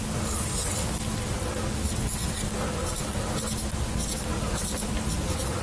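Marker pen writing on a glass lightboard: short scratchy strokes in quick groups as a word is written, over a steady low hum.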